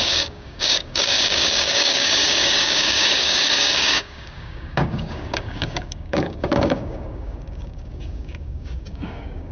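A power ratchet spinning off the nut on the alternator's positive battery-cable terminal: two short blips, then a steady run of about three seconds, followed by a few sharp metal clicks and clinks.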